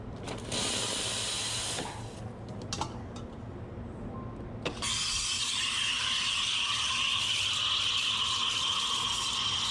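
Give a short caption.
Espresso machine steam wand purged with a short hiss.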